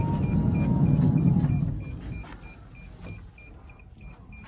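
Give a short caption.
A van's sliding side door sliding on its track.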